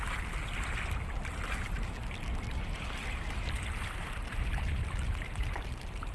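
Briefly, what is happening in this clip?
Small waves lapping and trickling among shoreline rocks on a calm sea, over a low steady rumble.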